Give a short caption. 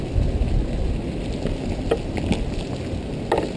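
Molten pahoehoe lava from Kīlauea oozing out of a crack in older lava, giving a steady, quiet sizzling crackle with about six sharp pops.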